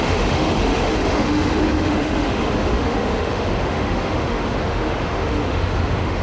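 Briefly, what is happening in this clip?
A train moving past at a station platform.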